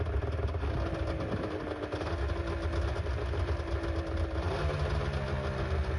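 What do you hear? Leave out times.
1996 Arctic Cat ZRT 600 snowmobile's three-cylinder two-stroke engine running just after a cold start at ten below zero, its pitch wavering unevenly.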